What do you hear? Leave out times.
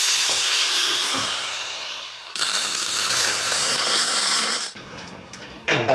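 Angle grinder with a cut-off disc cutting through an exhaust pipe.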